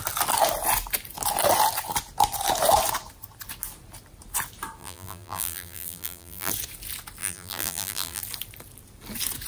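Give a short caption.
Hands squishing, pressing and stretching sticky glitter slime: wet crackling, clicking and small popping as air pockets in the slime burst.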